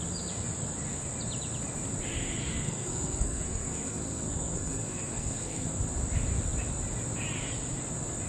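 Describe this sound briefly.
A steady, high-pitched drone of insects calling.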